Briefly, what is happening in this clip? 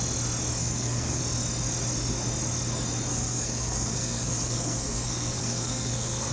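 Evening insect chorus, crickets, making a steady, unbroken high trill, with a low steady hum underneath.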